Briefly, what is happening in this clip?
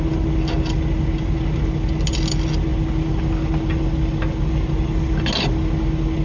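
Metal tool parts clinking and knocking as the hydraulic cylinder and adapter cups of a bushing press kit are taken off a freshly pressed cab bushing.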